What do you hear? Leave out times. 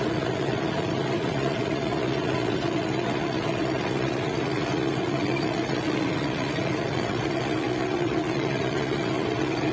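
Engine of a sand-pumping boat running steadily at close range, a loud continuous drone whose pitch wanders slightly.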